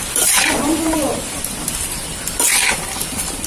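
Metal spatula stirring chopped ash gourd in a steel karai: two loud scrapes about two seconds apart, over a steady low sizzle as the salted gourd cooks in the water it has released.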